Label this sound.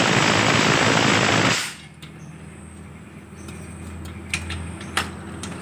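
impact wrench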